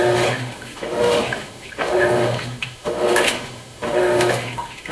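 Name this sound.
washing machine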